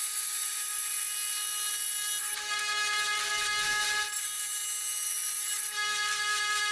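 A small tabletop wet tile saw starts up and runs with a steady high whine while a backsplash tile is fed into the blade. A higher hiss over the whine comes and goes three times.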